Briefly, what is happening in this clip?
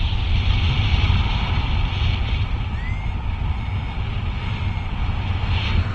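Airflow buffeting the microphone of a harness-mounted camera on a paraglider in flight.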